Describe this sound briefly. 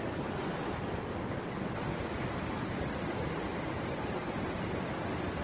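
Whitewater river rapids rushing steadily over rocks.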